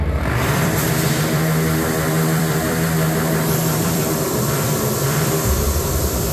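Stage smoke jets blasting with a loud rushing hiss from about half a second in, over a low steady drone.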